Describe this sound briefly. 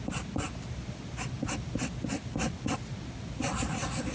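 Wooden graphite pencil scratching on paper while sketching.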